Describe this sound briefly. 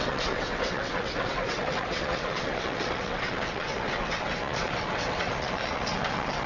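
GWR small prairie 2-6-2 tank steam locomotive passing with a goods train, working hard.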